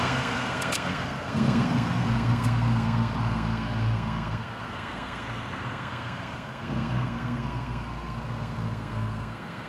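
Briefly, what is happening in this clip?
Fire ladder truck's diesel engine running as the truck drives off down the street, fading as it goes.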